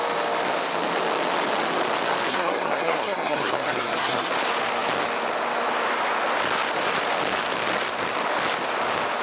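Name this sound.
jet ski engine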